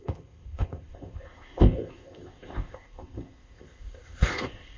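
Irregular knocks and thumps as a freshly caught small zander is handled and flaps in a PVC inflatable boat. The loudest thud comes about two seconds in and another comes near the end.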